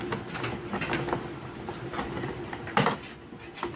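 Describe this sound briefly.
Screwdriver turning a brass terminal screw on a plastic switch board to clamp a wire.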